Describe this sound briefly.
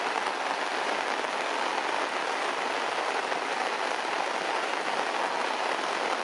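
Heavy rain falling steadily on grass, leaves and concrete: an even, unbroken hiss of drops.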